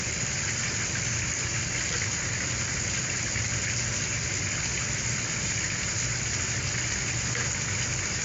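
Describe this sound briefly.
Steady hissing background noise with a low hum beneath it and a few faint ticks.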